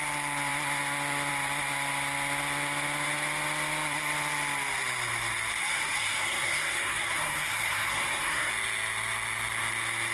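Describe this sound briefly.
Van Diemen Formula Renault R98 single-seater's engine heard onboard under race load, its revs rising and falling through the gears and corners.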